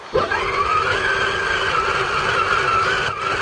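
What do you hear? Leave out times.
Electric motor and gear drivetrain of a Traxxas Summit radio-controlled truck whining, the pitch wavering up and down with the throttle.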